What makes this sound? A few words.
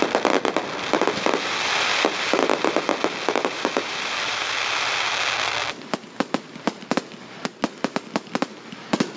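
fireworks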